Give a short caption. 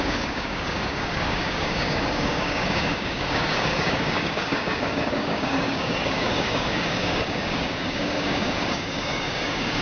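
Intermodal freight train cars loaded with double-stacked containers and highway trailers rolling past: a steady noise of steel wheels on the rails with clickety-clack over the joints.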